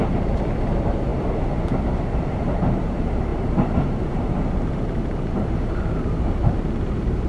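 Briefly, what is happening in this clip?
Steady running rumble of a train heard from inside a passenger car, with a few light knocks through the rumble.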